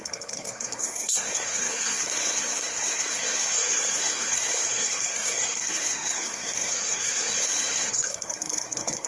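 Butane torch lighter clicked to ignite a little under one and a half seconds in, then its jet flame hissing steadily for about seven seconds as it lights a cigar, cutting off shortly before the end.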